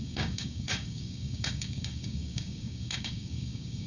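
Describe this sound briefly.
Wood fire crackling and popping in a fireplace.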